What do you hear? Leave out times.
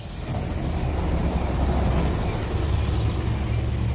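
Hot sugar-cane knife blade of chainsaw-bar steel hissing in short bursts as it is dipped into the quench trough again and again.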